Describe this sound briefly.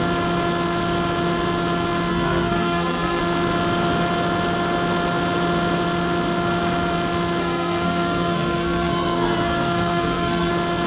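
Electric motor and propeller of an F27 RC plane running at a steady speed, picked up by the onboard camera: a constant whine that holds one pitch throughout, over a rush of airflow noise.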